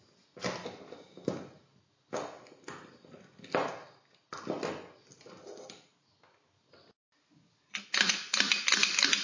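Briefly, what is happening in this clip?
Metal hand tools clinking and knocking on a drill's motor armature as a gear puller is fitted to draw the gear off its shaft.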